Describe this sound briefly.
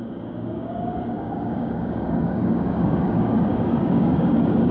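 JR 521 series electric multiple unit running along the platform past the listener.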